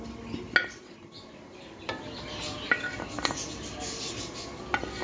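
About five sharp clinks and knocks of a utensil against a cooking pot, each with a brief metallic ring, as pieces of fried potato are placed into a pot of meat curry.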